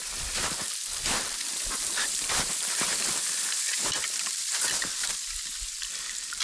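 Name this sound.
footsteps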